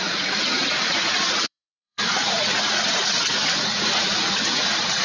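Steady outdoor background noise, an even hiss with no distinct calls, broken by about half a second of total silence two seconds in.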